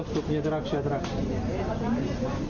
vendor explaining how times and people are changing around the marketplace